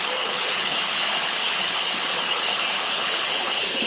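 Steady hiss and rumble of a steam-hauled train on the move, with no separate exhaust beats standing out.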